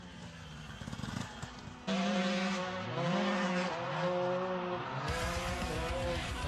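Dirt bike engine revving hard under load, its pitch rising and falling. The sound gets suddenly louder about one and a half seconds in.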